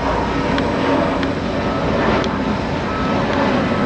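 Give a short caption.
Jet engines of an Airbus A320neo at takeoff power as it rolls and climbs out, a dense steady roar.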